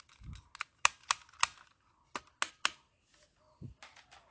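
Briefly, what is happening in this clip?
Plastic toy guns being handled: a run of sharp plastic clicks and rattles, with some rustling.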